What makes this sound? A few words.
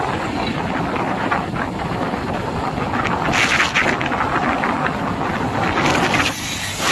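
road noise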